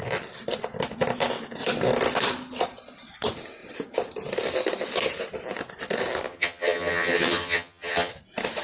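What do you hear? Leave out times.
Hands opening a mailed package: packing material and tape being torn and rustled, with irregular clicks and scrapes from handling the box.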